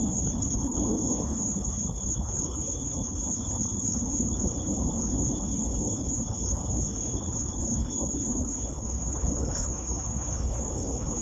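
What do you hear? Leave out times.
Jet airliner's engines rumbling as it passes overhead.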